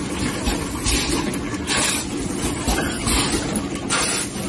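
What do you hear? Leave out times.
Four-cavity servo-motor bottle blow-moulding machine running.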